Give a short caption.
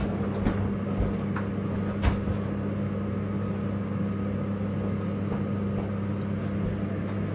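A steady low hum throughout.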